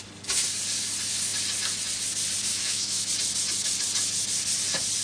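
Paper towel rubbed over a wooden Spätzle board, working walnut oil into the wood as a finish: a steady dry rubbing hiss, with a brief break just after the start.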